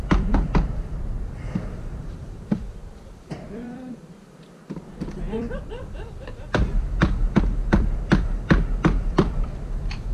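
Repeated sharp knocks of a wooden bee package being banged against the hive to shake the bees down into it. They come in a short run at the start and a longer run later of about three knocks a second, over a low rumble.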